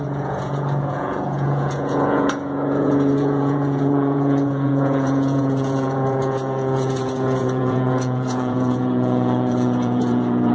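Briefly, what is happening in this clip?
An engine running steadily.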